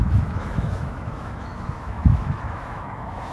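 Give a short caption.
Footsteps on mown grass: soft, uneven low thuds over a faint steady outdoor hiss.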